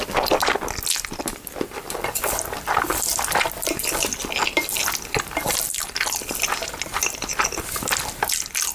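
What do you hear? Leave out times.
Close-miked eating of saucy, spicy instant noodles: slurping and chewing, with wet, sticky mouth clicks and smacks coming irregularly throughout.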